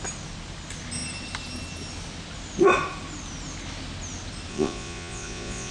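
A dog barks twice: one loud single bark about two and a half seconds in, then a quieter one about two seconds later.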